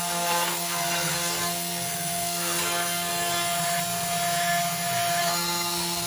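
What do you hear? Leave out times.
Genmitsu 3020 Pro Max V1 desktop CNC router milling a pocket in aluminum with a 1/4-inch two-flute end mill: a steady spindle whine over the hiss and chatter of the cut.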